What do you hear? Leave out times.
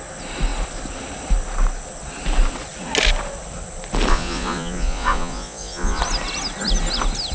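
A pack of rabbit-hunting beagles baying while running a rabbit, over footsteps crunching on a gravel track.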